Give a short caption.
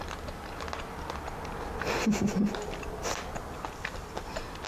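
A person chewing a small piece of candy with a crunchy sprinkle coating and a soft chewy centre: quiet crunches and mouth clicks.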